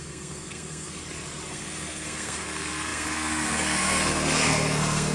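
A motor vehicle passing on the road: a steady engine hum with tyre hiss that grows louder over a few seconds, peaks about five seconds in, then starts to fade.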